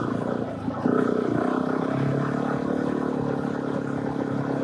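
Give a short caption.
Suzuki DR-Z400 single-cylinder four-stroke dirt bike engine running while riding.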